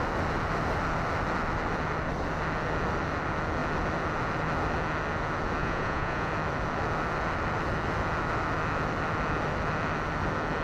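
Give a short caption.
Radio-controlled Wild Hawk model airplane in flight, heard from a camera mounted on it: the motor and propeller run steadily under heavy wind rush on the microphone.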